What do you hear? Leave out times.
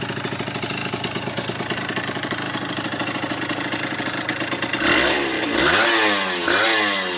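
Suzuki RG 125's single-cylinder two-stroke engine breathing through an aftermarket Jollymoto exhaust, idling steadily.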